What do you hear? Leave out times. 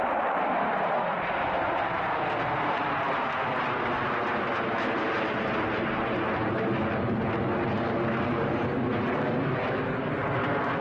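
Loud, steady jet roar of four Sukhoi Su-35S fighters, each with two Saturn AL-41F1S turbofans, passing overhead in close formation.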